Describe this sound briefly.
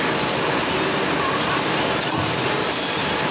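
Insert clinching press and sheet-metal handling on a factory floor.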